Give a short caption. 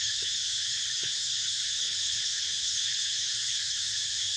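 A steady, high-pitched insect chorus that does not change, with faint scattered small ticks beneath it.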